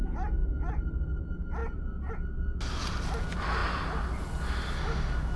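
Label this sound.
dog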